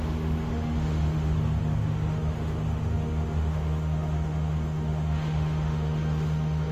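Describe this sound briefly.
Steady low mechanical hum of a running motor, an even drone that does not change.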